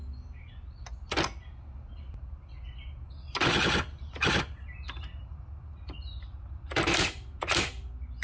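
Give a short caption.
AT&T 6400 electric typewriter typing a line of text.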